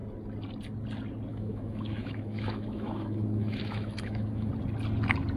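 Kayak paddle blades dipping and splashing in lake water, faint strokes about once a second, over a steady low hum.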